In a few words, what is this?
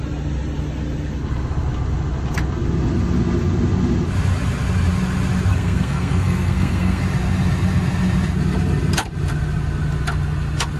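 bus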